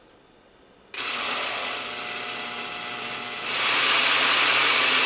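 Countertop blender switched on about a second in, its motor running as it purees fresh strawberries with lemon juice and sugar. About two-thirds of the way through it gets louder and harsher and stays so.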